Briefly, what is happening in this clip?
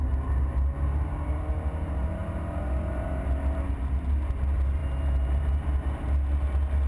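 A car at track speed, heard from inside the cabin: a steady heavy low rumble of engine, tyres and wind.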